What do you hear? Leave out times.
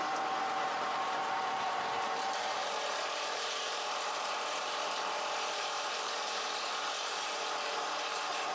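Homemade wood-processing machine's electric motors running steadily, with a steady mechanical whine.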